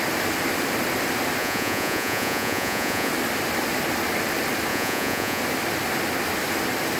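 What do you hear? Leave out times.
Heavy rain pouring steadily onto leafy trees and palm fronds, an even, unbroken downpour.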